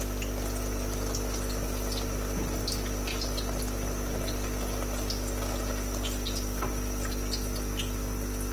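Tamarind water boiling in a steel saucepan as it reduces into sweet chutney, bubbling with scattered small pops while a wooden spatula stirs it. A steady low hum runs underneath.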